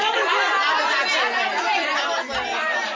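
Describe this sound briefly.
Several people chattering and talking over one another, with no single voice or words standing out.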